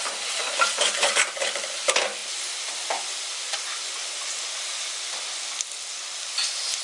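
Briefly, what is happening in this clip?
Onion and spice masala frying in an aluminium pot, sizzling while a metal slotted spatula scrapes and clinks against the pot in quick uneven strokes.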